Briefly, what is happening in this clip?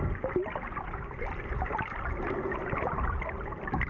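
Underwater noise picked up by a camera held below the surface while snorkeling: a loud, steady, muffled rushing and gurgling of water.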